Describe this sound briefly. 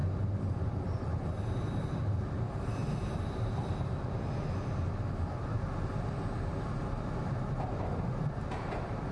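Toronto subway train running through a tunnel, heard from inside the moving car: a loud, steady rumble of wheels on rails.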